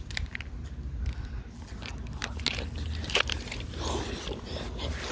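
Irregular crunches and clicks of bare feet stepping over dry leaves on a sidewalk, mixed with handling noise from the phone; a rustling thickens about three and a half seconds in.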